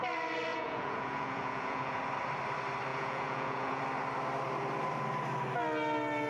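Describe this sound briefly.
A WDP 4B locomotive's EMD two-stroke diesel engine works hard as it approaches, growing louder.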